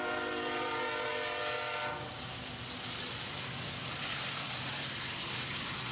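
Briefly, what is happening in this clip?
Union Pacific lead locomotive, a GE ES44AC, sounding its horn in the grade-crossing pattern: two long blasts, a short one, and a final long one, over the rapid ringing of the crossing bell.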